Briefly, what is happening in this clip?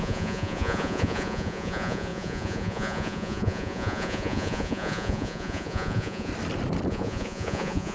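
Wind buffeting the camera microphone over a mountain bike's tyres running fast on a dirt and grass trail, with frequent short knocks and rattles from the bike over bumps.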